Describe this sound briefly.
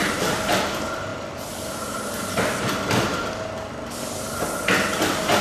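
Hand-made pendulum marking tool, a heavy bowl hung on a rope, swinging over paper on a concrete floor.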